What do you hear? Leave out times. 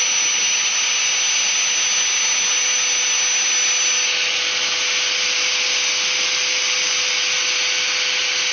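Router spindle on a homemade CNC machine running steadily as it mills a sheet: a continuous motor whine with cutting noise and a steady high tone.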